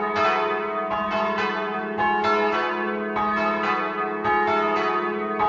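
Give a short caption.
A peal of swinging bronze church bells tuned C♯, E and F♯, with a smallest bell on A♭ added, striking over and over in a crossed falling order.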